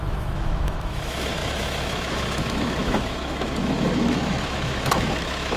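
Minivan engine idling with a steady low hum, and a single sharp click about five seconds in.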